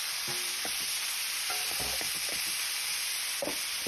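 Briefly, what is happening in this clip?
Beef and vegetable stir fry sizzling steadily in an Essen wok while a spatula stirs and scrapes through it.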